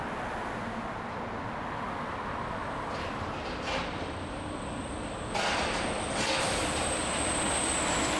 Remington, Baltimore, MD, USA - Under I83
Recorded walking on North ave under I83